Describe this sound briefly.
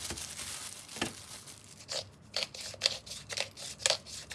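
Disposable plastic glove crinkling and rustling while it handles and rubs seasoning into a raw beef block in a stainless steel tray.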